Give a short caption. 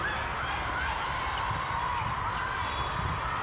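Ambience of a large hall during indoor volleyball play: a few sharp ball hits and scattered squeaks and voices over a steady low rumble.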